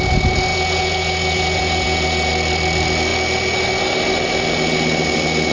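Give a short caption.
Onboard sound of a T-Rex 500 electric RC helicopter in flight.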